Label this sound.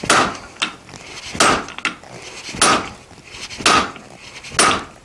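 hammer on anvil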